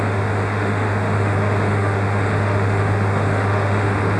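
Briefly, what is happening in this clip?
Construction machinery engine running steadily, a low hum whose pitch rises and falls slightly at times.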